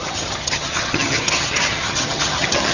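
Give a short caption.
Chalk writing on a blackboard: faint, irregular scratching and tapping strokes as the words are written.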